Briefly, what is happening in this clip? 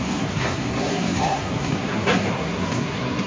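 Steady background noise of a busy shop floor.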